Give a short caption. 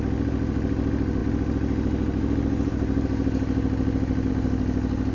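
2015 Aprilia Tuono V4R's V4 engine, on its stock exhaust, starting up: a click.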